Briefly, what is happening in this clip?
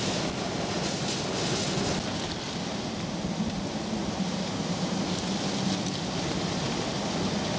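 Hurricane-force wind and heavy rain, a loud steady rush that surges in gusts and buffets the microphone.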